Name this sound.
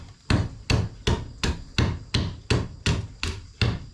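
machete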